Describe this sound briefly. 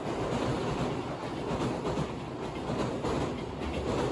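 A container freight train hauled by an EF210 electric locomotive passing over a railway bridge, its wheels clattering steadily over the rail joints.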